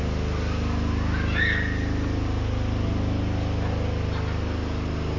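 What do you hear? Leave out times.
Steady low rumble of motor-vehicle engine and traffic noise.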